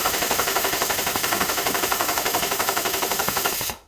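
Dboys M4 airsoft electric gun (AEG) on a 7.4 V battery firing a long full-auto burst: a rapid, even rattle of the gearbox cycling shot after shot. It cuts off abruptly about four seconds in.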